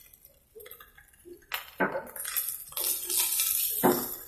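A spatula scraping and knocking against a pan while fried rice is tossed and stirred. The stirring starts about two seconds in with a couple of sharp knocks, runs as continuous scraping, and ends with another knock near the end.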